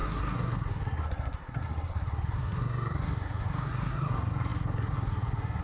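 Motorcycle engine running steadily with a low, pulsing rumble, its pitch rising and falling gently with the throttle.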